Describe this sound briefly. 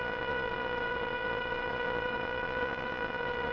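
Steady electrical buzzing hum with a constant pitch over a bed of hiss, on the audio track of an analog FPV video recording.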